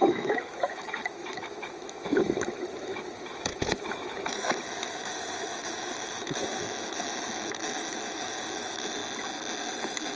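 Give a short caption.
Muffled water noise from a camera held underwater in the sea, steady throughout, with a few sharp clicks and knocks.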